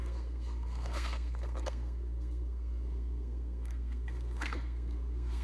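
Pages of a picture book rustling in a few short bursts as the book is handled and its pages turned, over a steady low hum.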